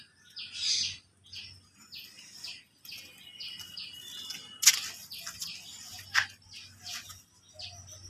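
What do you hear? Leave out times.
Small birds chirping.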